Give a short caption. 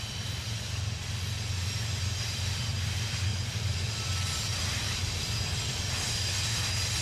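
Approaching freight train led by GE diesel-electric locomotives: a steady low engine rumble that grows louder throughout as the train nears.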